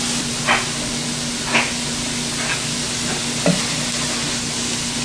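Chopped ponnanganni greens sizzling in a nonstick frying pan over high heat, stirred with a wooden spatula that scrapes the pan about once a second, four times. The stirring keeps the greens from scorching while their water cooks off. A low steady hum runs underneath.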